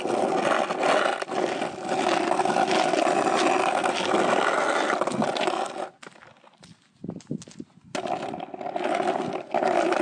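Skateboard wheels rolling over rough asphalt: a continuous grinding rumble that breaks off for about two seconds partway through, with a few clicks in the gap, then resumes.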